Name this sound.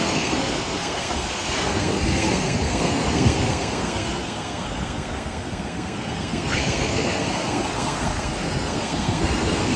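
waves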